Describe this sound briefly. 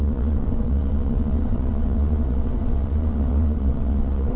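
Steady low road rumble and drone of a car cruising at highway speed, heard from inside the cabin.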